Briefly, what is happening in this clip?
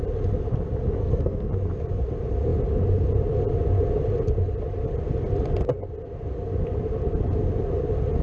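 Steady rumble of wind rushing over the microphone and tyre noise from a road bike ridden at race speed in a criterium.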